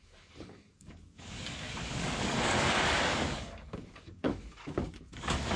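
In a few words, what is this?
tonneau cover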